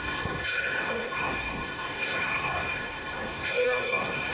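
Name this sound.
locomotive bell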